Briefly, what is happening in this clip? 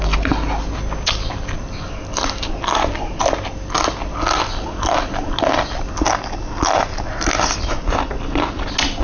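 A person chewing and biting a mouthful of dry rice noodles close to the microphone.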